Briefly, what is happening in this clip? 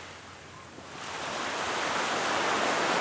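Sea waves washing in.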